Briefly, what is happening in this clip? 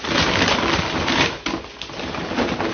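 Crushed malt grain pouring from a sack into the water in a stainless steel brew kettle during dough-in: a steady rushing hiss that swells and eases with the flow and breaks off briefly several times as the sack is shifted.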